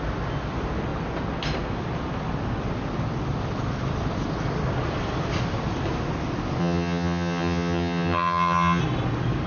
Tehran, Shahid Motahari St, No., Iran - Traffic